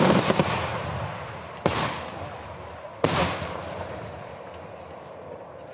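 Daytime fireworks shells bursting overhead: three sharp bangs, the first with a crackling tail, each followed by a rolling echo that dies away. A falling whistle is heard at the very start.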